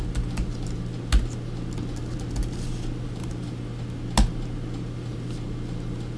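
Typing on a computer keyboard: a sparse run of key clicks, two of them louder, about one and a half seconds in and again three seconds later, over a steady low hum.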